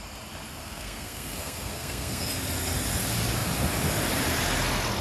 Soundscapes > Urban
Bus Slowing down: Rusty sound of gravel on the road, engine slowing down, street background sound. Recorded with Samsung galaxy A33 voice recorder. The sound is not processed. Recorded on clear afternoon winter in the Tampere, Finland.